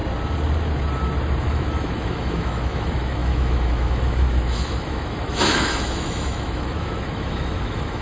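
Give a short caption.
Caterpillar high-reach demolition excavator's diesel engine running as a steady low rumble.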